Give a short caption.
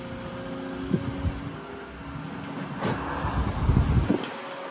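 Volvo EC140EL tracked excavator running as its boom, arm and bucket are worked.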